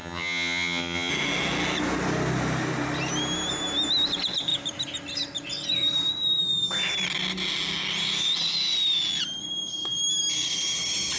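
Cockatoo chicks calling with long, high, wavering cries, with a quick trill about four seconds in.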